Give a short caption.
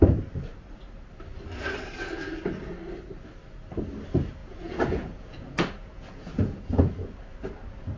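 Small wooden boxes being handled on a wooden cabinet top: a run of wooden knocks.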